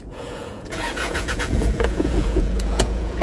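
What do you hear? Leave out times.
Keys jangling and a few clicks in the driver's seat.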